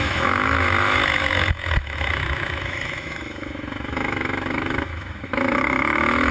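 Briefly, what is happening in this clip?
Racing quad's engine running hard around the track, its note rising and falling again and again with the throttle and gear changes.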